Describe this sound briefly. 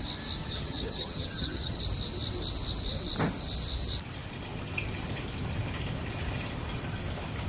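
Insects droning in a steady high-pitched chorus, with a few faint clicks.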